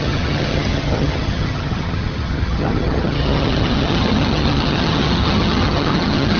高雄車站, Sanmin Dist., Kaohsiung City - Construction sound
Outside the station, Construction sound, Traffic sound